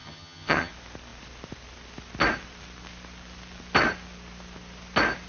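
Four hammer blows on a hand-held chisel, about a second and a half apart, cutting a bar of hot steel on an anvil into pieces. Each blow is a sharp metallic clink with a brief ring.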